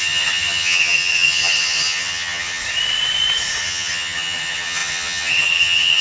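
Tropical forest ambience: insects shrilling steadily at a high pitch, with a ringing call about a second long repeated every two seconds or so.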